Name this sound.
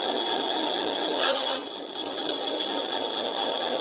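RC truck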